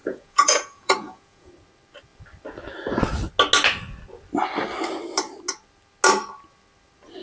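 A few sharp metallic clicks of a flank drive combination wrench on the tight 10 mm bolts holding down a 7.3L Powerstroke's turbo, with softer scraping and rustling between them.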